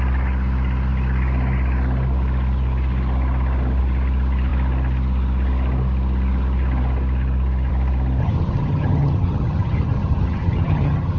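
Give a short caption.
Motorboat engine running steadily at cruising speed, a constant low drone, with the wake churning and splashing behind the boat.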